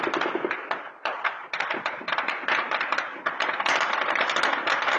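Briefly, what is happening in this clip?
Automatic gunfire.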